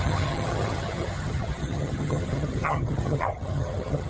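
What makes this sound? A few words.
dog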